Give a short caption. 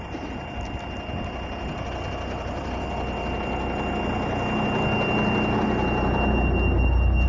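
An M939A2 five-ton military truck's turbo-diesel engine pulling under load.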